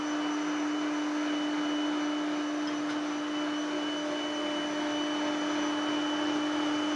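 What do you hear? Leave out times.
Electric meat grinder running steadily while mincing boiled chicken liver, its motor giving a loud, even hum.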